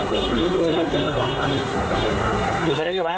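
Street traffic noise from cars moving slowly, with people talking in the background. Near the end a warbling, wavering tone comes in.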